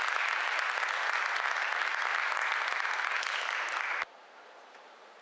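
Audience applauding steadily, then cut off abruptly about three-quarters of the way through, leaving only quiet hall background.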